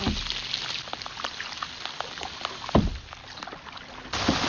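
A canoe being paddled in the rain: scattered raindrops tick on the hull and the camera, with two low thumps from the paddling, the second the louder. Near the end a steady hiss of heavy rain on the river sets in suddenly.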